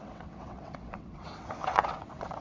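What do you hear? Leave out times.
Plastic toy truck pushed back and forth across a carpet by hand. Its wheels and mechanism give irregular stretches of rattling and rasping, with sharp clicks.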